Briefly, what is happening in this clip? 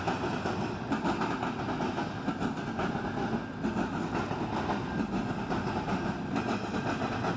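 CN double-stack container freight train rolling past: a steady rumble and clatter of steel wheels on the rails as the cars go by.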